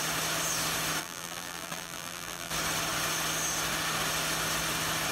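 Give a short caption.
Hot air rework station blowing through its nozzle onto a BGA chip, heating the solder so the chip can be lifted off the circuit board.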